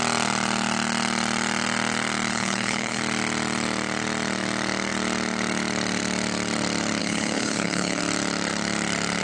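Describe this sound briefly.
Cub Cadet garden tractor engine running hard under load while it pulls a weight-transfer sled.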